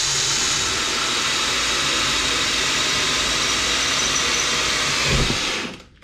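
HOTO 12V brushless cordless drill/driver boring into a wooden board with an 8 mm wood drill bit. It runs steadily for about six seconds, stops briefly, then runs again near the end.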